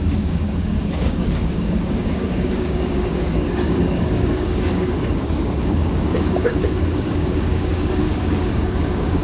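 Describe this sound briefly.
Ride noise inside a moving ZiU-682G-016.02 trolleybus: a steady low rumble from the running gear and road.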